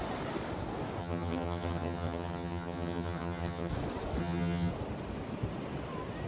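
Rushing river water making a steady noise, with wind buffeting the microphone in low gusts from about the middle on.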